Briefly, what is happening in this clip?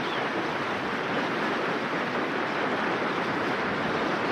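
River water rushing steadily over a stony bed.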